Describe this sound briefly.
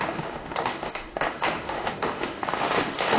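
Paper backing being peeled and torn off a printed Barbie playset panel: irregular crackling and rustling.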